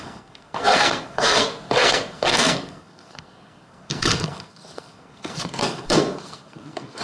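Cardboard box packaging and sealed trading-card packs being handled and slid against each other. About half a second in come four quick swishes about half a second apart, followed by a couple of sharp taps and more scattered rustling.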